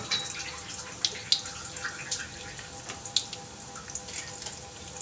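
Mustard seeds and sesame seeds in hot cooking oil in a kadai, popping with faint, scattered, irregular crackles as a tadka (tempering) begins to cook.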